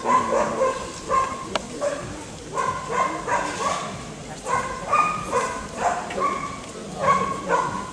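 A dog barking over and over in quick runs of short, high barks.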